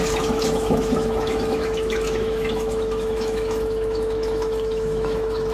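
Water running steadily into a bowl of dried sugar beans to soak them, with a faint steady hum underneath.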